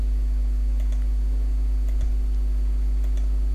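A string of faint computer mouse clicks, about ten in all, as letters are selected one by one with control-click, over a steady low electrical hum.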